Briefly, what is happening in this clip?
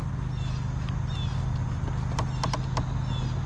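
A steady low hum.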